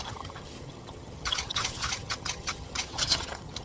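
Irregular rustling and crackling, quieter at first, then a run of sharp clicks from about one and a half seconds in.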